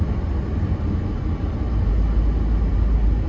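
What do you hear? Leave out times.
Steady low rumble of a car's engine and tyres heard from inside the cabin while driving, with a few faint clicks.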